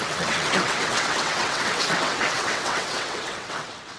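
Large seated audience applauding, a steady crowd clapping that dies away near the end.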